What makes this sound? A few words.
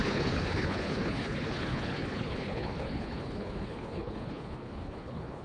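ocean waves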